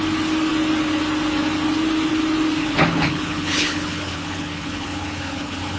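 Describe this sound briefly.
JCB 205 tracked excavator's diesel engine running steadily under load while the bucket digs soil.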